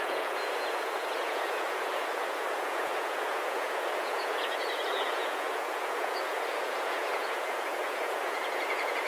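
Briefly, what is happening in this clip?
Steady rushing noise at an even level, with a few short, faint high chirps over it.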